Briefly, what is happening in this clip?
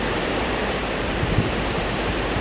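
Steady wash of surf breaking on a sandy beach.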